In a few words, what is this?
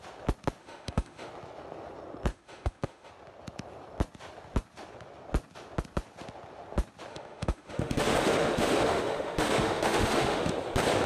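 fireworks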